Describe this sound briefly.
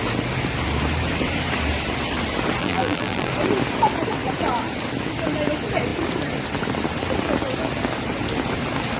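Steady rain falling on a wet street and stall covers, with faint voices of passers-by in the background.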